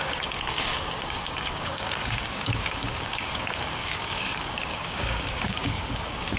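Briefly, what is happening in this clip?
Meat fillets sizzling in a hot frying pan, a steady crackle of small pops.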